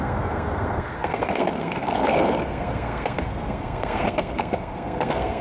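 Small plastic cruiser skateboard rolling on a concrete sidewalk, its wheels rumbling steadily. A quick run of sharp clacks comes about a second in, and a few single clacks follow later.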